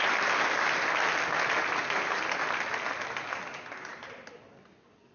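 Audience applauding, a dense patter of many hands clapping. It dies away over the last couple of seconds.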